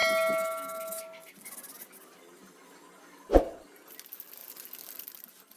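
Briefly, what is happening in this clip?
Brass oil lamp parts ringing.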